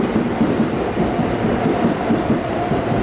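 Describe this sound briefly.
Vintage R1/R9-type ("Arnine") New York City subway train running through the station without stopping. It gets louder as it approaches and passes close by, with wheels clacking over the rail joints and a whine from the motors that glides down in pitch again and again.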